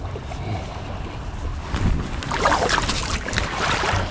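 Shallow creek water swishing around the legs of a wading angler, turning into louder splashing from about two seconds in as he moves in the water.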